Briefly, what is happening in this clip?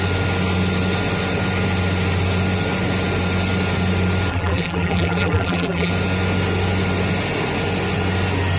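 Rice combine harvester running steadily while it cuts ripe rice: a continuous engine drone with a low hum that pulses slightly, over the rushing noise of the cutting and threshing machinery.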